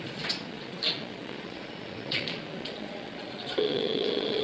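Close-up eating sounds of crispy fried chicken wings: a handful of short, sharp crunches and wet smacks from biting and chewing. Near the end a steady humming tone comes in and holds.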